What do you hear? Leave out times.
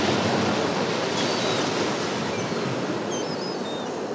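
Ocean surf: a steady wash of waves, with a few faint, short, high chirps over it.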